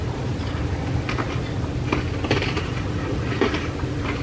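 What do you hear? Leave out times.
Crunching and chewing of hard, honey-roasted sesame seed wafers.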